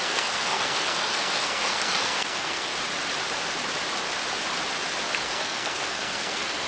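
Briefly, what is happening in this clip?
Mountain stream water falling and splashing over rocks into a pool, a steady rush with no breaks.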